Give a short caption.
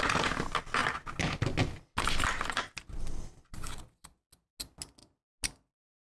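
Small hand tools (metal side cutters, sanding sticks, hobby knife, tweezers) being picked out of a clear plastic storage box and set down on a table: irregular clicks, knocks and rattles of metal and plastic, in separate bursts with short silences between.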